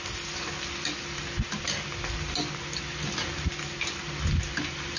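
Mathri deep-frying in oil in a steel kadhai while being stirred with a wire skimmer: scattered irregular clicks and crackles over a faint sizzle, with a low steady hum underneath.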